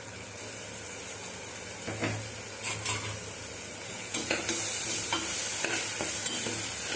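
Onion-tomato masala and spice powder sizzling in oil in a pressure cooker pot. About four seconds in the sizzle grows louder as a metal ladle starts stirring, with short knocks and scrapes of the ladle against the pot.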